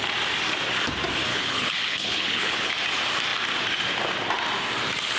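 Ice hockey play in an indoor rink: a steady rush of skates on the ice, with a few sharp clacks of sticks and puck. The heaviest knock comes about half a second in.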